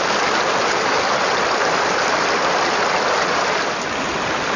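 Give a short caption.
Shallow mountain stream flowing steadily over a rocky bed.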